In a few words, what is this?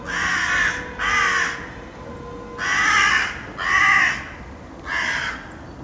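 crow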